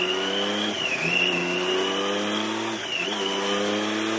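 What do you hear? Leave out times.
Triumph Daytona 675 three-cylinder engine running hard on a rolling-road dyno.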